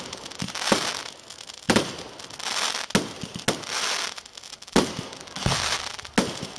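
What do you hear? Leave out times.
Aerial firework shells bursting in a professional display.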